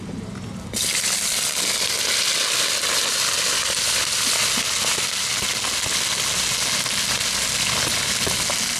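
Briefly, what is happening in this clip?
Small whole fish frying in hot oil in an aluminium wok.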